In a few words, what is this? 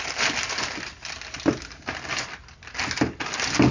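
packaging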